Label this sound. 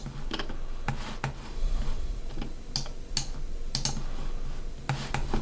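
computer mouse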